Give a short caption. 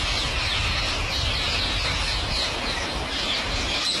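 A large flock of rose-ringed parakeets chattering and squawking over one another.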